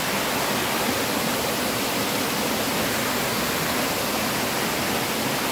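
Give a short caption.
Water rushing steadily over rocks in a small waterfall and rocky stream.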